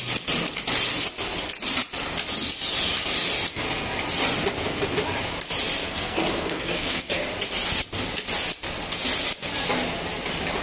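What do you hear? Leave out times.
Bottling-line noise.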